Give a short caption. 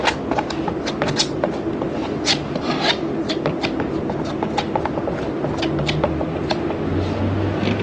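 Palette knife scraping and dabbing thick white paste across a canvas.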